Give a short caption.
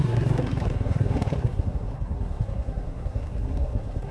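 Small motorcycle engine running steadily while riding.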